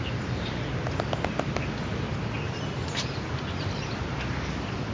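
Outdoor city park ambience: a steady low hum of street traffic with a few faint bird chirps, and a quick run of light clicks about a second in.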